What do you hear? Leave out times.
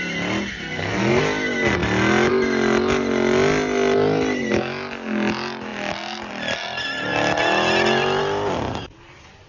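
High-powered V8 cars doing burnouts and donuts: engines revved hard in repeated rising and falling swings, with tires squealing as they spin.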